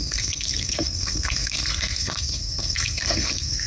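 Wet sand squelching and water sloshing as hands scoop into waterlogged sand, in quick irregular squishes and splashes. A steady high-pitched insect drone runs behind it.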